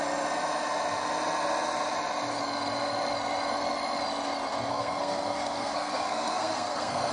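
Steady whirring of a radio-controlled construction model's small electric motor and gearing, running at constant speed.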